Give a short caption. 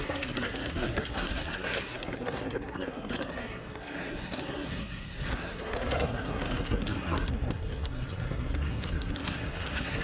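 Mountain bike descending a rough downhill trail at speed: wind buffets the microphone while the tyres roll over dirt and rock and the bike clatters over bumps.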